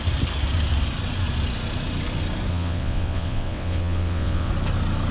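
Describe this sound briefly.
Car engine idling.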